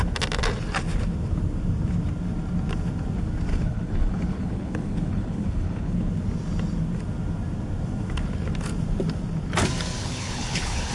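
Car engine and tyres giving a steady low rumble, heard from inside the cabin at slow speed, with scattered light clicks. About nine and a half seconds in, a power window goes down with a short motor whine, and the outside road and truck noise comes in louder and hissier.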